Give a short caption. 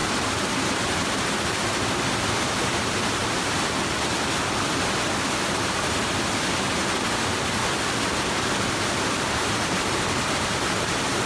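Steady rush of flowing water from a nearby stream, an even hiss with no breaks.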